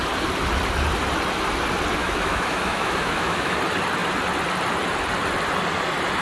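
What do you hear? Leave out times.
Small mountain stream trickling over rocks, a steady water sound.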